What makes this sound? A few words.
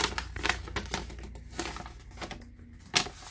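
paper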